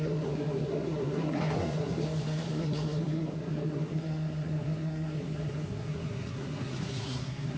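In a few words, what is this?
car engine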